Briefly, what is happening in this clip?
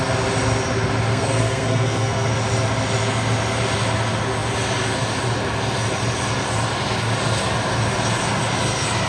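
Airliner engines running loud and steady.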